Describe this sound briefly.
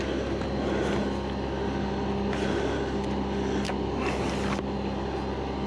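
Long-handled wash brush scrubbing a JCB Fastrac tractor's bonnet over a machine's steady hum, with a few sharp knocks along the way.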